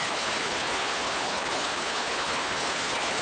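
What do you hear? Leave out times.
Steady rush of a fast, shallow river running over rocks.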